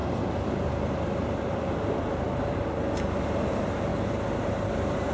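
Steady mechanical hum: a low rumble with a held mid-pitched tone over it, even throughout, with one brief faint tick about three seconds in.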